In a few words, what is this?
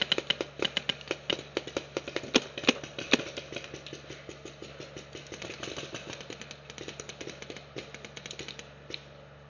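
paintball marker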